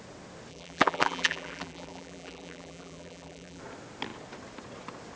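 Tennis ball impacts on racquet and hard court: three sharp pops in quick succession about a second in, then a few fainter pops later, over low crowd noise.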